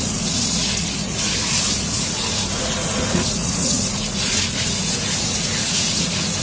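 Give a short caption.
Kitchen tap running steadily into a stainless steel sink, the stream splashing over button mushrooms being rinsed by hand in a plastic colander.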